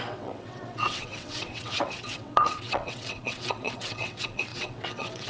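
Stone pestle knocking and grinding in a stone mortar (ulekan and cobek), crushing bird's-eye chillies, garlic and kencur into sambal: a series of irregular knocks with scraping between them.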